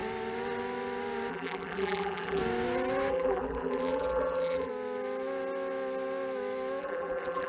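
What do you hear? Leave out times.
Miniquad racing drone's four T-Motor 1804 brushless motors and propellers whining in flight, the pitch rising and falling a little with throttle. It is heard through the onboard camera's microphone.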